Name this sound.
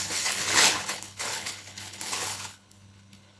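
plastic wrapper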